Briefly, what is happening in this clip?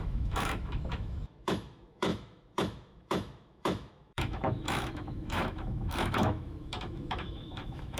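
Hand-tool work on timber cladding boards: a run of even strokes.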